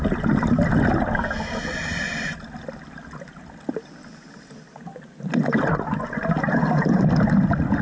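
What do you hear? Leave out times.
Scuba diver breathing through a regulator underwater: a short hiss on each inhalation.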